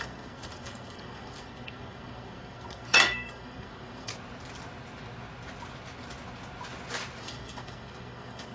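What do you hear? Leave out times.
Metal kitchen scissors set down on the countertop.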